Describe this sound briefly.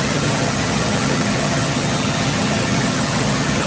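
CLAAS self-propelled forage harvester running steadily under load as it cuts and chops maize for silage, a steady heavy engine hum.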